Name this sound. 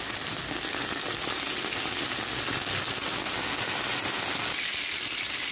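frying food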